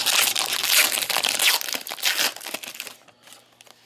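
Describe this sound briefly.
A 2013 Panini Golden Age trading-card pack's wrapper being torn open and crinkled by hand.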